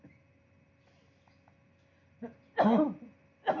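A man coughing, three harsh coughs in quick succession starting about two and a half seconds in, the middle one the loudest.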